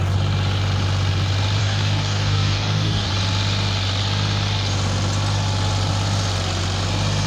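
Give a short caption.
John Deere 5036D tractor's three-cylinder diesel engine running steadily while pulling a loaded trolley.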